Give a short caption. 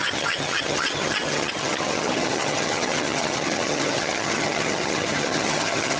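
Steady rush of stream water.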